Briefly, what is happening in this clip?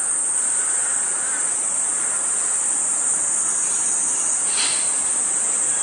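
A chorus of summer cicadas droning steadily at a high pitch, swelling and easing a little.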